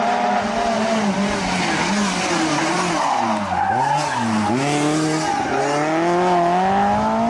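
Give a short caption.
Lancia 037 rally car engine coming up the road under power.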